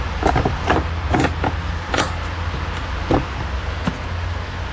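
Plastic engine-bay cover being pressed and clipped back into place over a car battery: a handful of sharp plastic clicks and knocks, the strongest about two seconds in.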